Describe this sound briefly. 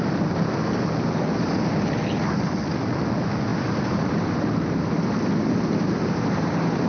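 Gyroplane in cruising flight: the steady drone of its engine, with wind rushing over the microphone.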